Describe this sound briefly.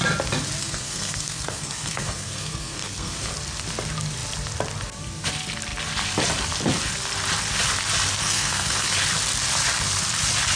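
Garlic and ground pork sizzling in oil in a metal wok while a spatula stirs and scrapes against the pan, with scattered knocks of the spatula on the metal.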